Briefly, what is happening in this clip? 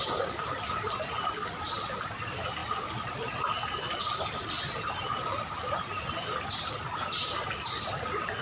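Steady insect chorus.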